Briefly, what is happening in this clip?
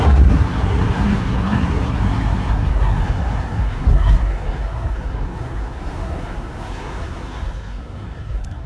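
A car driving, heard from inside the cabin: a steady low rumble of road and engine.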